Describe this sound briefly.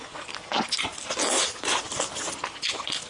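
Close-miked eating: biting into and chewing skewered oden and fried food, with many short, crisp crunches and wet chewing throughout.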